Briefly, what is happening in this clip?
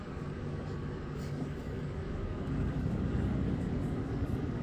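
Hino Blue Ribbon City Hybrid city bus running, heard from inside the cabin.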